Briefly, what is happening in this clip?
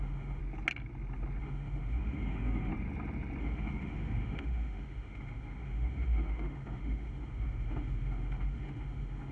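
Warlock 25 SXT catamaran's Mercruiser 496 HO V8 running steadily under way, a constant low drone, with the rush of water and wind over the hull.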